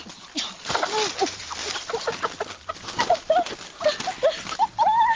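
Chickens squawking in alarm as they are grabbed by hand, with many short cries through the struggle. Wings flap and dry leaves and undergrowth rustle in the scuffle, loudest at the very start.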